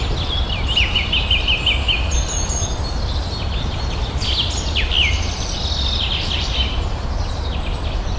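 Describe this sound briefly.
Spring woodland songbird chorus: several birds singing overlapping short phrases and rapid trills, over a low steady rumble.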